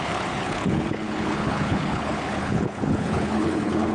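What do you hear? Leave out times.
AEC Mandator V8 lorry's V8 diesel engine pulling away under load with a heavy low-loader trailer, its engine note rising and falling as it works up the road.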